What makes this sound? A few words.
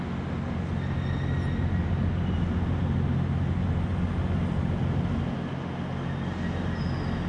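diesel train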